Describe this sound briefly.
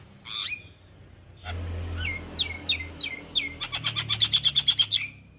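Javan myna (jalak kebo) singing in full voice: fast runs of sharp clicks and rattling chatter mixed with high whistled notes.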